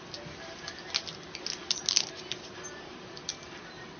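Scattered light clicks and clinks of small hard objects, most of them bunched about two seconds in with another near the end, over a faint steady hum.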